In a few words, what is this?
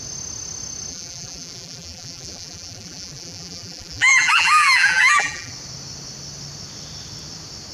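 junglefowl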